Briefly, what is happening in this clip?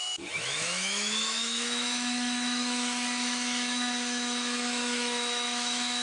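Small handheld electric power tool running against a repaired wooden rafter.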